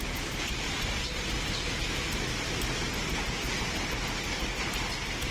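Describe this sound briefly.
Landslide debris flow of mud, boulders and water rushing down a slope, a steady loud rushing noise with no letup.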